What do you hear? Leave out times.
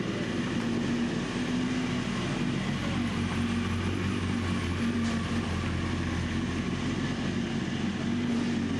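A motorcycle engine running steadily nearby.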